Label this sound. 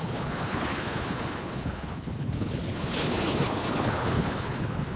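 ocean waves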